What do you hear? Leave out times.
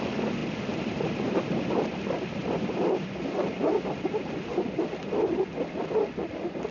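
Long elastic bands whirling at high speed, whooshing and fluttering in a dense, continuous noise with many short, uneven swells.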